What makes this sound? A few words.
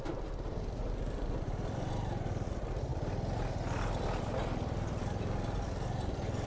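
motorcycle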